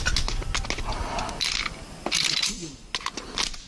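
Handling noise of a pistol reload on the move: a scatter of sharp clicks and short scuffs as an empty magazine comes out and a fresh one goes into a Grand Power X-Caliber, with footsteps on grass. No shots are fired.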